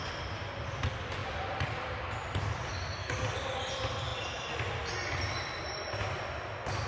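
Basketball game sounds in a large gym with reverberation: a ball bouncing on the hardwood floor now and then, sneakers squeaking in short high chirps, and players' voices calling out.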